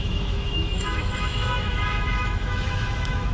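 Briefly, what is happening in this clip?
Steady low rumble of street traffic.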